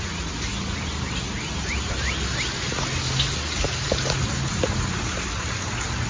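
Steady rain falling, an even hiss, with a few short faint rising chirps high up about one and a half to two and a half seconds in.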